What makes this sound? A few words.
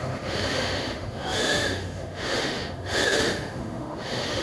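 breathing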